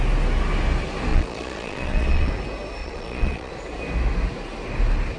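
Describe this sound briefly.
Hong Kong double-decker tram running along its street track, heard on board: a steady heavy low rumble with a faint steady high tone.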